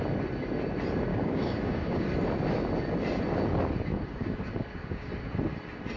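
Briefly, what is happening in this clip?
Train wheels rolling slowly over station tracks, with clacks over rail joints and points and a faint, steady, high wheel squeal.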